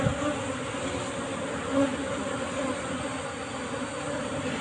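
A colony of Asian honey bees (Apis cerana) buzzing steadily around their opened nest, with a few faint knocks.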